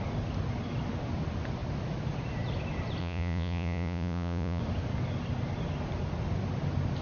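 Steady low outdoor rumble with a few short bird chirps about two and a half seconds in.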